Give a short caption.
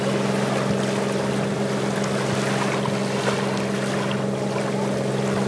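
A steady low hum of several fixed tones over a faint hiss, holding an even level throughout.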